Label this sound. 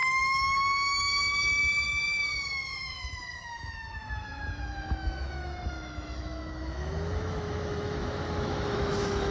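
fire truck siren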